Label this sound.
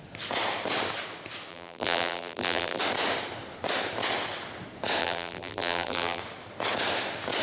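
fireworks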